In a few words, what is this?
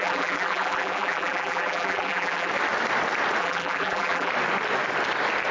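applause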